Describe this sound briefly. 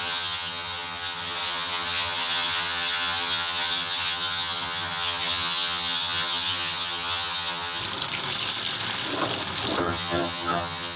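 Marinated chicken pieces deep-frying in hot oil.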